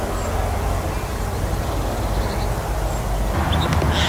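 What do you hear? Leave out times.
Birds calling outdoors.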